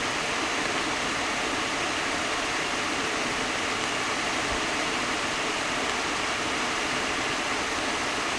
Barrage de Thurins - haut
Barrage de Thurins
en haut du barrage
Thurins, France, November 2010